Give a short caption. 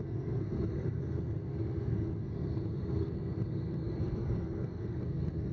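Jet airliner's engines and rumble heard from inside the cabin as it rolls along the runway. The sound is a loud, steady drone with a steady hum and does not change.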